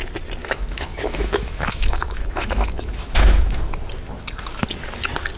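Close-miked chewing and biting of spicy braised Chinese forest frog, with many wet mouth clicks and a louder slurp about three seconds in.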